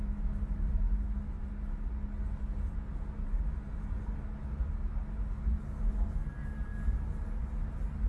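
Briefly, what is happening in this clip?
A car cruising at highway speed, heard from inside: a steady low engine and road rumble with a constant hum, and a few light knocks.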